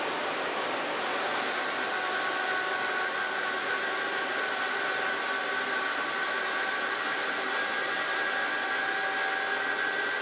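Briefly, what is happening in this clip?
Dry high-speed turning of Inconel 718 with an NTK SX7 SiAlON ceramic insert on a lathe: a loud, steady cutting noise with several high, steady whining tones.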